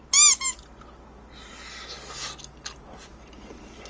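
A short high-pitched squeak that rises and falls in pitch, followed at once by a briefer second squeak.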